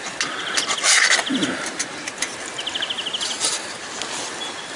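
Light metallic clicks and clinks of Trangia spirit-stove parts, thin aluminium windshield pieces and stakes, being handled and fitted together, with a louder cluster about a second in. A faint high rapid trill sounds twice in the background.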